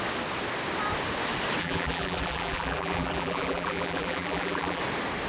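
Wind buffeting the microphone: a steady rushing noise with low rumbling gusts that grow stronger about one and a half seconds in.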